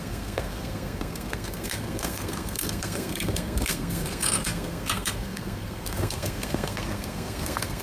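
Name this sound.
plastic sheet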